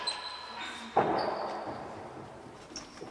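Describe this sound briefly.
Real tennis rally.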